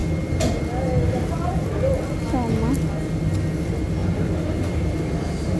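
Busy indoor market ambience: background voices of shoppers and vendors over a steady low hum. A few brief crinkles come from plastic produce bags being handled, near the start and again about three seconds in.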